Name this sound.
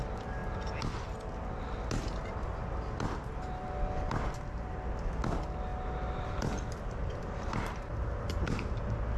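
pickaxe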